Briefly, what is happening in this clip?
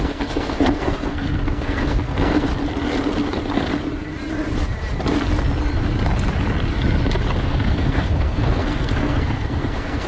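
Mountain bike riding a dirt singletrack: tyres rolling and the bike rattling and knocking over bumps, with wind on the microphone.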